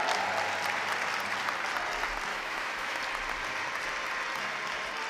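Audience applauding steadily, loudest at the start and easing off a little.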